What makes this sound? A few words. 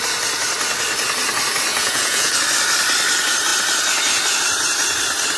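solenoid engine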